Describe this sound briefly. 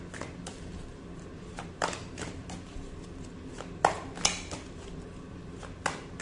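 Hands handling tarot cards: a series of light, irregular clicks and taps, about a dozen.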